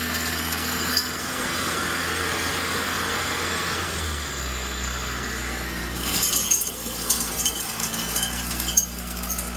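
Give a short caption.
Tractor engine running steadily under load while driving a Seppi rotary tiller that grinds hard-packed gravel on a road bed, with stones rattling through the rotor.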